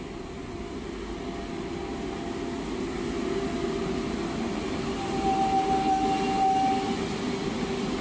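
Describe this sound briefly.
Electric multiple unit 36WEhd-001 drawing into the station, its running noise and hum growing louder.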